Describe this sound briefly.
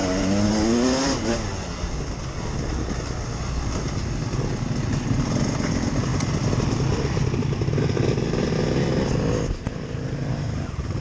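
Dirt bike engines running.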